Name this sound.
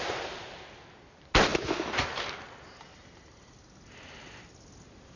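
shotgun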